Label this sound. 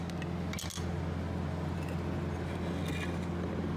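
metal tools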